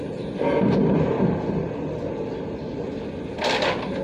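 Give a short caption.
Crinkling of a clear plastic bag as dried anchovies are tipped out of it into an aluminium wok, with scattered clicks and scrapes of a metal spatula stirring them in the pan.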